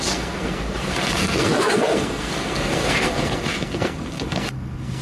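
Rustling of fabric, with rough zipper-like rasps in swells of about a second each, the strongest about two seconds in.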